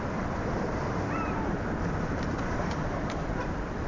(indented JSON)
{
  "title": "Estrada Gaspar Corte-Real, Angra do Heroísmo, Portugal - Clube Nautico",
  "date": "2019-11-08 11:27:00",
  "description": "These recordings are part of the Linschoten Workshop, a work done with the students of the Francisco Drummond school of eighth year.\nA sound landscape workshop with which a mapping has been made walking the city of Angra do Heroísmo, a world heritage site, through the Linschoten map, a map of the XVi century, which draws the Renaissance city. With the field recordings an experimental concert of sound landscapes was held for the commemorations of UNESCO. 2019. The tour visits the city center of Angra. Jardim Duque da Terceira, Praça Velha, Rua Direita, Rua São João, Alfandega, Prainha, Clube Náutico, Igreja da Sé, Igreja dos Sinos, Praça Alto das Covas, Mercado do Duque de Bragança-Peixeria.\nRecorded with Zoom Hn4pro",
  "latitude": "38.65",
  "longitude": "-27.22",
  "altitude": "6",
  "timezone": "Atlantic/Azores"
}